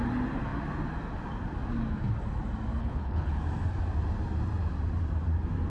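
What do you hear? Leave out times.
City street traffic: cars driving past with a steady low rumble of engines and tyres, swelling a few times as vehicles go by.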